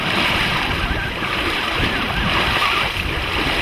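Steady outdoor wash of wind and nearby water, an even rushing noise with no distinct events.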